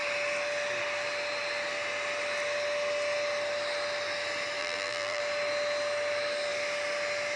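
Eureka Forbes Super Clean vacuum cleaner running at steady full speed, a high whine over rushing suction air, as its floor nozzle is pushed back and forth over a carpet.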